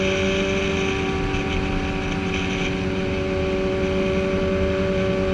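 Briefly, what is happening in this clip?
Sportbike engine running hard at speed, heard from the rider's own bike, with steady wind rush.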